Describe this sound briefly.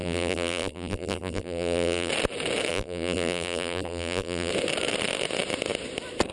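Consumer fireworks firing a dense barrage from the launch board close by: a rapid, unbroken run of sharp launch bangs and aerial bursts, with crackling and hiss between them.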